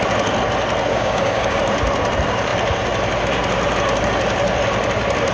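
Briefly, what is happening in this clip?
G scale model freight train rolling past on garden-railway track, its wheels clicking over rail joints and switches.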